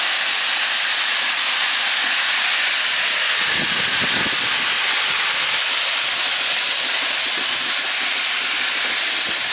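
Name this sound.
steam locomotive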